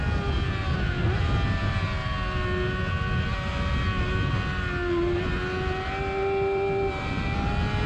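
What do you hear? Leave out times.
Sport motorcycle engine running at high revs, heard from onboard over wind rush.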